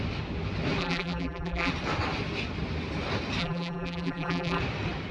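Container freight train's wagons rolling past at speed: a steady rumble of wheels on rail with repeated clatter as the bogies pass over the track, loudest about one and a half seconds in.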